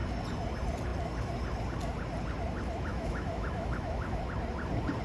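Street ambience: a steady low traffic rumble with a faint, rapid repeating chirp, about five a second.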